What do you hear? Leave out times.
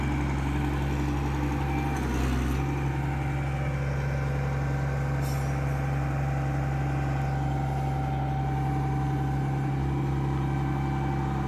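Forklift engine running as the machine moves about.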